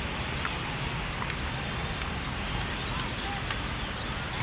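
A steady high-pitched insect drone over a low outdoor rumble, with a few short chirps about three and a half seconds in.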